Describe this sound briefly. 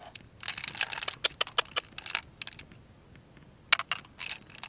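A freshwater pearl mussel and its pearls being handled.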